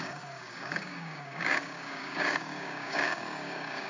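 A recorded engine revving, its pitch rising and falling several times, with four louder bursts of noise about every three-quarters of a second.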